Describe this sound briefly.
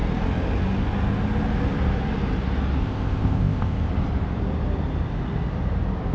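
Steady low rumble of city vehicle traffic.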